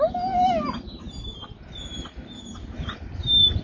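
A German Shepherd dog whining: one drawn-out whine rising and falling in pitch near the start, then a string of short, thin, high-pitched whimpers.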